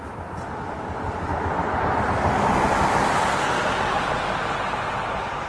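A car passing on the road, its tyre noise swelling to a peak about two and a half seconds in and then fading away.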